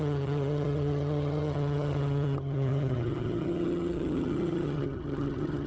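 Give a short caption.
BMW S1000XR's inline-four engine under way.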